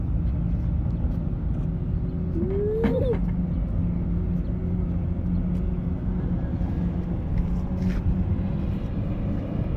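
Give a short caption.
Distant road traffic: steady vehicle engine drone over a low rumble.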